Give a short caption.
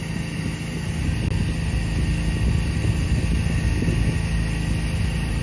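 An engine running steadily, with a constant low hum under an even hiss.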